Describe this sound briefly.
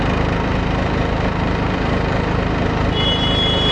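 Truck engine running at low speed, heard from inside the cab as a steady drone with road noise.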